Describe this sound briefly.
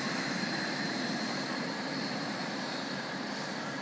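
Trains at a station: an HST's coaches rolling away on the far line beside an idling Class 222 Meridian diesel-electric unit.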